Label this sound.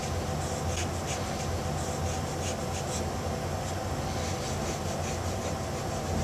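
coloring on paper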